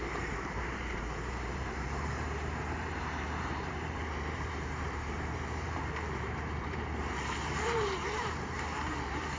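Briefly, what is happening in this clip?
Case Maxxum 125 tractor running steadily while driving a baler-wrapper that wraps a round bale in film.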